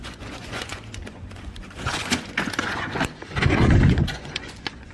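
Thin plastic shopping bag rustling and crinkling while it is handled and items are pulled from it, starting about two seconds in, with a few sharp clicks. The loudest rustle comes about four seconds in with a low muffled thump.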